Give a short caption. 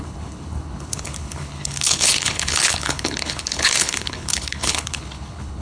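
A foil trading-card pack torn open and crinkled.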